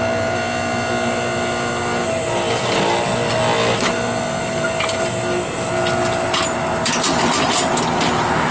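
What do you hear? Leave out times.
Homemade electric backhoe's motor-driven hydraulics running steadily with a quiet hum while it digs, with sharp clanks in two short clusters.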